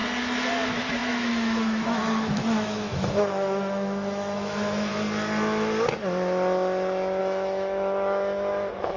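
Renault Clio Ragnotti rally car's four-cylinder engine at full throttle as it drives past and climbs away. Its note drops sharply about five and a half seconds in as it shifts up a gear, then rises again.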